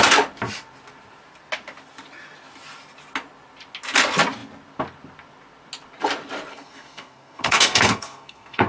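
A cat's claws scrabbling and scraping against the side of a computer tower case as it tries to climb it and slips back, in irregular bursts of scratching and bumps; the loudest bursts come at the start and about eight seconds in.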